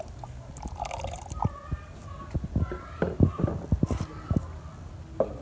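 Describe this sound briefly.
Coconut milk pouring from a plastic bowl into a pot of matapa, cassava-leaf stew.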